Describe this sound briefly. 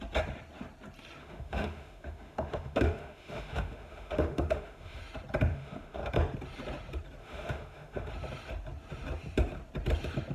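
Irregular knocks and clicks of wood and hand tools being handled on a wooden table top, a dozen or so sharp taps at uneven intervals.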